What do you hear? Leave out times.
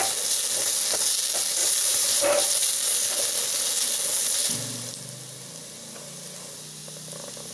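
Bacon frying in a miniature cast-iron skillet, a wooden spatula stirring it and now and then tapping against the pan.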